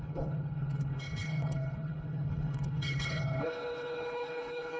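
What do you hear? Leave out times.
Train sounds.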